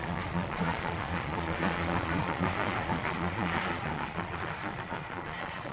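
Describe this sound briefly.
Bulleid Pacific steam locomotive working steam, with rapid exhaust beats and hiss.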